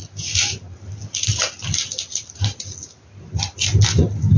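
Light clicks and rustles of small glass mosaic diamonds being handled and pulled off adhesive tape on a plastic tray. A louder short sound comes just before the end.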